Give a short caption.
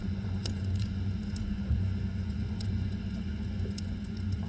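Underwater ambience heard through an action camera's waterproof housing: a steady low hum with scattered faint clicks and crackles.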